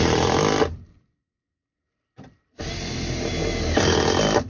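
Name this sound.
power drill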